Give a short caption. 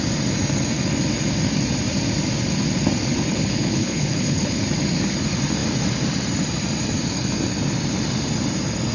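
Gas cartridge burner fitted with a mesh heater dome running at a low flame, giving a steady roar.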